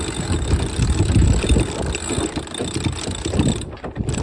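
Wind buffeting the microphone on a sailboat's deck: a gusty low rumble that rises and falls, dipping briefly near the end.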